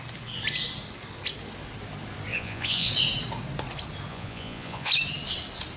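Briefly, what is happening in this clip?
Young lovebird chicks giving many short, high-pitched chirping calls, the begging calls of chicks during syringe hand-feeding.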